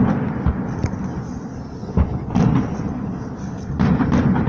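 Aerial firework shells bursting in a series of booms, about eight in the space of five seconds, each trailing off in a rolling echo. The loudest comes just after the start.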